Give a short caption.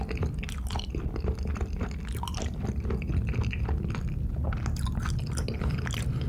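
Close-miked chewing of soy-sauce marinated raw shrimp (ganjang saeujang) and rice.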